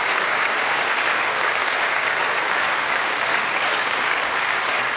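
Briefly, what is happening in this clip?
A large audience applauding, steady sustained clapping.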